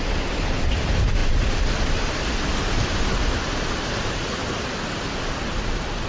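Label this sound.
noise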